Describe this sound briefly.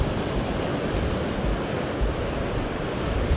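Surf washing steadily onto a rocky shore, with wind buffeting the microphone in irregular low gusts.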